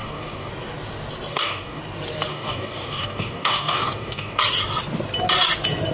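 Chopped salad being tipped and scraped from a bowl into a cut-glass serving dish: a handful of light clinks and scrapes of the bowl and utensil against the dishes, spaced a second or so apart.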